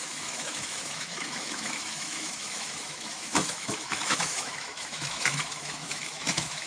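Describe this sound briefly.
Water running through a pump-fed gold cube hopper and trickling over the gold cubes into their plastic tray, with a creek running alongside.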